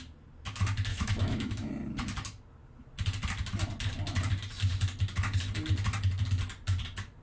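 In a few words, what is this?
keyboard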